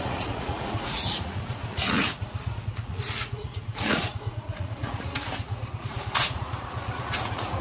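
A utility knife cutting and hands pulling apart the bubble wrap and plastic packing tape of a parcel: scraping and crinkling in about five short bursts, over a steady low hum.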